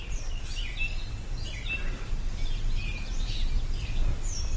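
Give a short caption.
Outdoor ambience: small birds chirping and calling on and off in the surrounding trees, over a low steady background rumble.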